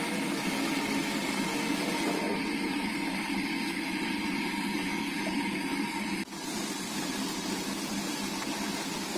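Hot oil sizzling steadily as a large batch of tofu cubes deep-fries in a wide pan. The sizzle drops out briefly about six and a half seconds in.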